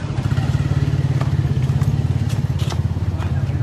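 Motorcycle engine idling steadily, a low rumble with a rapid even pulse, alongside voices.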